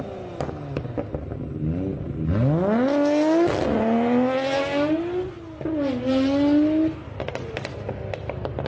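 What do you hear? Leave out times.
Nissan GT-R's twin-turbo V6 engine revved hard several times, its pitch climbing sharply and falling back. After a brief cut, it settles into a steady, unchanging drone for the rest.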